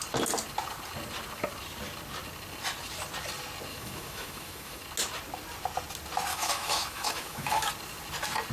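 Handling noise as a graphics card is turned over in the hands above its box: a sharp knock about half a second in, a single click a little after five seconds, and scattered light taps and rustling near the end.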